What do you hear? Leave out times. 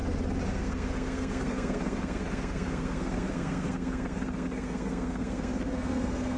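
UH-60M Black Hawk helicopter flying low over a field: loud, steady rotor and turbine noise with a deep hum that runs unbroken throughout.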